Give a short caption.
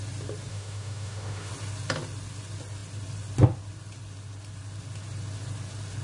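Chili spice paste sizzling as it fries in oil in a wok.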